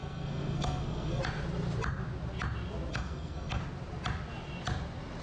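Butcher's cleaver chopping goat meat on a wooden log block: about ten sharp, evenly spaced strokes, a little under two a second.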